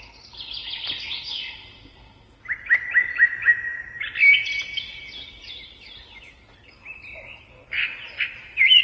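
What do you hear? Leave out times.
Several birds chirping and singing, short overlapping calls and trills.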